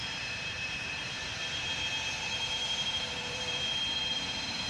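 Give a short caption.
Dassault Falcon 900EX's three Honeywell TFE731 turbofans running at taxi power: a steady jet whine with several high tones, growing gradually louder as the jet comes closer.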